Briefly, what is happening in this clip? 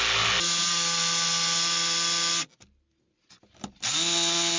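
Milwaukee cordless jigsaw cutting a rectangular opening in a wooden cabinet panel.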